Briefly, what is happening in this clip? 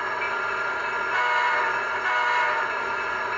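ESU LokSound 5 sound decoder in an HO-scale SD90/43MAC model playing its recorded EMD 16-710G3C-ES diesel prime mover, running steadily through the model's small speaker.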